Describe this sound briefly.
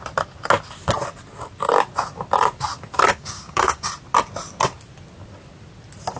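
Scissors snipping through thick, double-layered cardstock to trim the excess from a card's edge.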